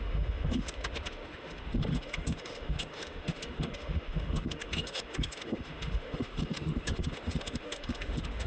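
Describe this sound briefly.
Irregular light metallic clicks and rattles of nuts and small metal parts being handled and fitted by hand onto a first-gen Cummins vacuum pump and its diaphragms.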